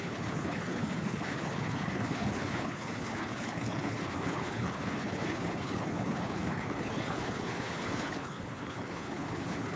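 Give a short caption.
Bulk carrier passing close by: a steady low drone from the ship under the rush of its bow wave and wash along the hull, with wind on the microphone.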